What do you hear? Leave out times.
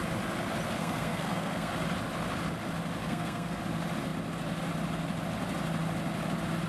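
Vintage Nuffield tractors pulling Dronningborg trailed combine harvesters, their engines and machinery running steadily with an even low hum.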